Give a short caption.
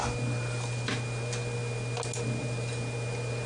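Typing on a computer keyboard.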